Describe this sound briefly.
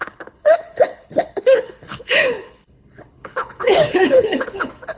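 Toddler laughing hard in about seven bouts, with short pauses between them.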